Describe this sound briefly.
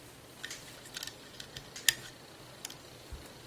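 Irregular sharp clicks and snaps of small rubber loom bands being stretched onto the plastic pegs of a bracelet loom, with fingers tapping the plastic, a few of them louder; a low steady hum runs underneath.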